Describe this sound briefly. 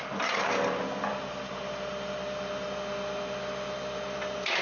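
Komatsu PC210LC hydraulic excavator's diesel engine running steadily while the boom and bucket move.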